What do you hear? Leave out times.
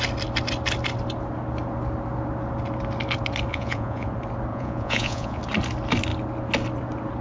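A scrub-jay working at seed and peanuts on a platform feeder: a scatter of short sharp clicks, taps and scrapes from its beak and feet on the seed and shells, over a steady low hum.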